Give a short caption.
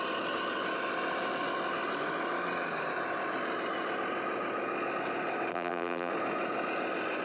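Radio-controlled Liebherr R970 SME model excavator running with a steady engine-like drone.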